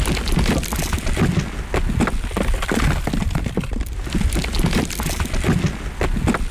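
Fire crackling: irregular sharp cracks and pops over a low rumble.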